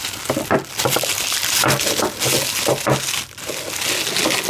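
Blue plastic bubble wrap crinkling and rustling as it is pulled off a glass ink bottle, irregular, with a few sharper crackles.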